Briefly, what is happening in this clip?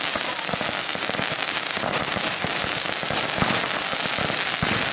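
Fireworks going off.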